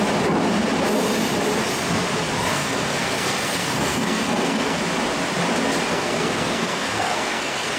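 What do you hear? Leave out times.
Steady running noise of a Sydney Trains K-set electric multiple unit under way, heard from inside the carriage.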